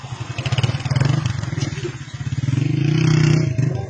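Low, rumbling roar of a muddy debris flow surging down a rocky stream bed after heavy rain, swelling and fading. Stones clatter and knock in the flow during the first couple of seconds.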